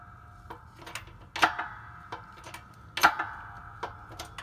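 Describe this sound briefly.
Shop hydraulic press loading a homemade driver against a wrist pin bushing in a Cummins 4BT connecting rod.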